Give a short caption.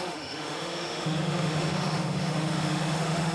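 Quadcopter drone motors and propellers whining.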